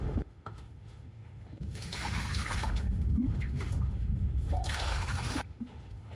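Water poured and splashing into a metal wok, in two pours: one about two seconds in lasting about a second, and a shorter one near five seconds.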